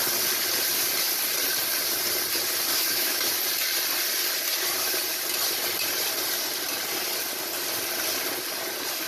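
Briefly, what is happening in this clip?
Mixed vegetables sizzling in hot mustard oil in a pan, with a steel spatula scraping and clicking against the pan as they are stirred.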